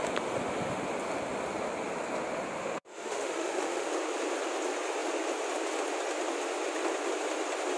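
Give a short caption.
Heavy rain falling steadily, a dense even hiss.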